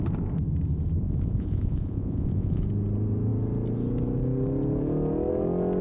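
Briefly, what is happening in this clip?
2020 BMW 330i's 2.0-litre turbocharged four-cylinder engine under way, heard from inside the cabin. The engine note climbs under acceleration and falls back several times, with steady cruising and low road rumble in between.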